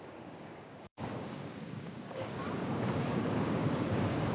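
Ocean surf washing onto a sandy beach, a steady rushing wash. It cuts out for an instant about a second in, then comes back and grows louder.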